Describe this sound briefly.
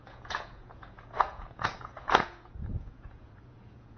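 Sharp clicks and knocks at irregular intervals from a toy gun being handled and worked, over a steady low hum.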